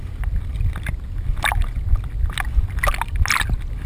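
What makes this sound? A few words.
dog swimming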